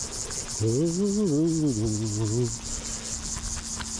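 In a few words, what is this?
buzz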